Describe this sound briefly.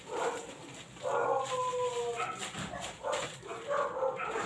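A dog whining and yipping in a string of short calls.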